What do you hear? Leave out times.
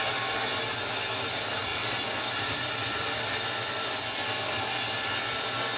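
Table saw ripping a long wooden board lengthwise to width.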